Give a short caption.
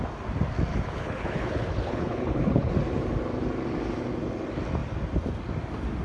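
Road traffic passing close by.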